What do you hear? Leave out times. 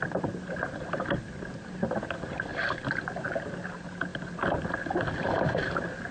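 Water splashing and slapping against a kayak hull on choppy sea as it is paddled.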